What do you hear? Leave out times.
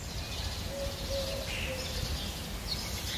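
Birds calling.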